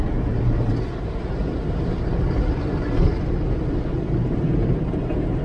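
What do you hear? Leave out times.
Automatic car-wash air blower rushing over the car, heard from inside the cabin as a steady low rush.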